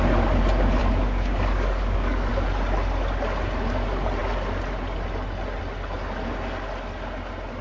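Wind rumbling on the microphone with a steady rush of noise, fading out gradually.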